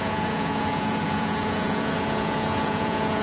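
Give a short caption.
Self-loading garbage truck's engine running steadily while its hydraulic loader arm tilts a compactor container: a continuous drone with several held tones that drift slightly in pitch.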